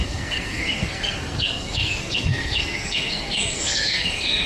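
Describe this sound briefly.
Small birds chirping and twittering over steady background noise.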